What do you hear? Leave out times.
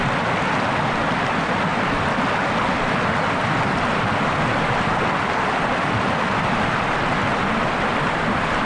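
Shallow mountain river running over rocks: a steady, even rush of water.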